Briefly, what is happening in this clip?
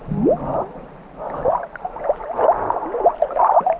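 Water sloshing and splashing lightly around a person floating on their back in a cave pool, in small irregular splashes and gurgles.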